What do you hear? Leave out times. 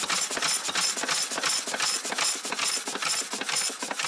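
Lister B single-cylinder stationary engine running with an even, rapid beat.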